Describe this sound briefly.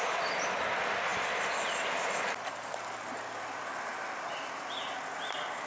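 First Great Western High Speed Train running away down the line, its rumble slowly fading.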